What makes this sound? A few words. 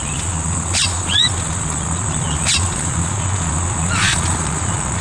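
myna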